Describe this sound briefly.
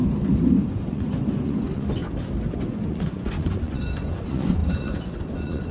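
A narrow-gauge train hauled by a Saxon VII K steam locomotive, heard from an open car just behind it: a steady heavy rumble of the train under way, with wheels clicking over the rail joints now and then.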